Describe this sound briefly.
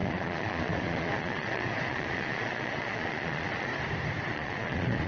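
Rain falling steadily.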